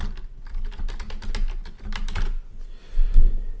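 Typing on a computer keyboard: a quick, irregular run of keystrokes entering an email address, with one louder low thump a little over three seconds in.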